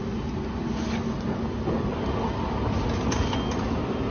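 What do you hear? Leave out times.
Steady low rumble of the Sunrise Express sleeper train running, heard from inside a sleeper car, with a few sharp clicks scattered through it.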